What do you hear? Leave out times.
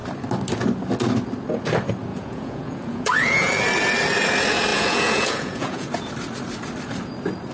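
Kenwood 250 W hand mixer's motor switched on with no beaters fitted.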